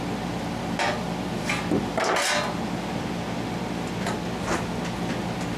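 Metal parts and tools clinking and clattering against a sheet-metal drip tray as a brake master cylinder is handled and set down. There is a sharp click about half a second in, a louder rattling clatter near the middle, and a few light ticks later on.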